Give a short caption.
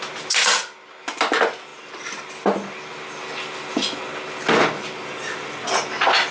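Knocks and clicks of wooden lamp parts being handled on a workbench.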